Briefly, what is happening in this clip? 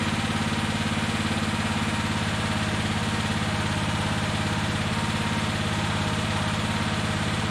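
Honda EB6500X generator engine running steadily.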